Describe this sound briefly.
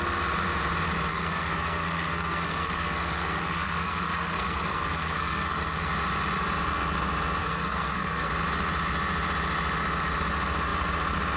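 Paramotor engine and propeller running steadily in flight, with a few small shifts in pitch.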